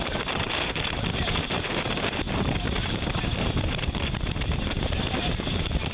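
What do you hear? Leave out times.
Wind buffeting the microphone over the rush and splash of water along the hull of a sailing yacht heeled over under sail. A steady, rough noise with no breaks.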